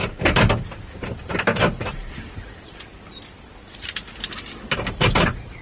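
A bunch of keys jangling and clicking as they are handled, with a few separate sharper clicks and rustles, the loudest about half a second in and near the end.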